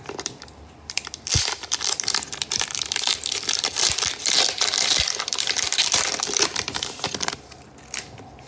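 Foil wrapper of an Upper Deck SP hockey card pack being torn open and crinkled by hand, with dense crackling and two sharper snaps, about one and five seconds in.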